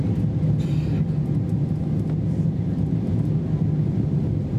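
Steady low roar inside the passenger cabin of a Boeing 777-300ER on its approach, the sound of its GE90-115B engines and the rushing airflow heard from a window seat.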